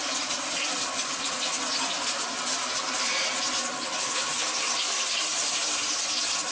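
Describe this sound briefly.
Shrimp and chive pancakes frying in oil in a cast-iron skillet: a steady sizzle and crackle of hot oil, with louder spatters now and then.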